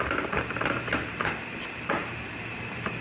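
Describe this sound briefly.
Hands rubbing and plucking the hair off a goat leg that has been scalded in hot water.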